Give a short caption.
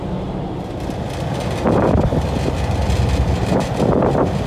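Steady low rumble of a boat's engine under wind on the microphone.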